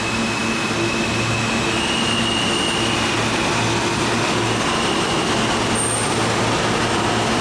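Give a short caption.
Subway train rumbling through the tunnel, a steady noise that grows slowly louder, with faint high-pitched tones of wheels on rail.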